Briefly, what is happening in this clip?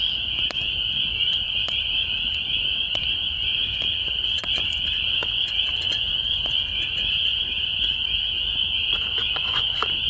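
Loud, unbroken chorus of frogs from the pond, a dense high-pitched calling, with faint crackles of a campfire.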